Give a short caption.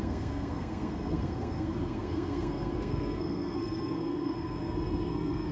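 Weber CCS 302 UB industrial meat slicer running: a steady low machine hum.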